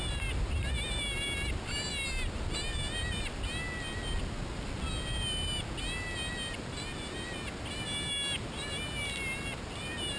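Predator call sounding a string of short, faint wailing cries, about two a second, to call in coyotes.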